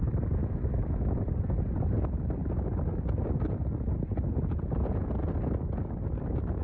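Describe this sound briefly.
Car driving into and through a road tunnel: steady, loud road and wind noise with a heavy low rumble.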